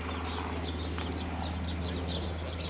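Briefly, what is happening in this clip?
Sikorsky VH-60N WhiteHawk twin-turbine helicopter in flight, a steady low rotor and engine sound.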